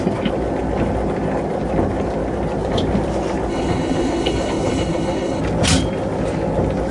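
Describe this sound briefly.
Underwater treadmill in a hydrotherapy tank running with a steady motor hum.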